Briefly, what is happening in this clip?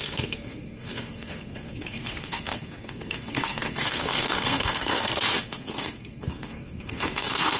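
Clear plastic bag crinkling as a router wrapped in it is lifted and handled.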